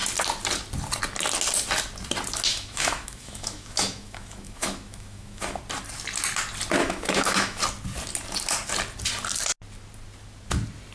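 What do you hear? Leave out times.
Clear glitter slime stretched and folded by hand, crackling and popping in dense, uneven bursts.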